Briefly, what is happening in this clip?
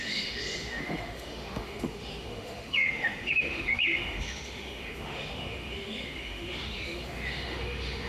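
Runs of short, high-pitched chirping calls, several in quick succession, in three bunches separated by quieter stretches.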